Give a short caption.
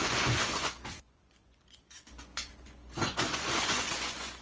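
Clear cellophane gift-basket wrap crinkling in bursts as it is handled.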